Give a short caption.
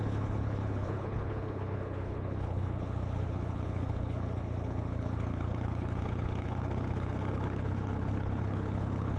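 Kawasaki W800's air-cooled 773 cc parallel twin and exhaust, heard from the rider's seat while riding. It holds a steady note.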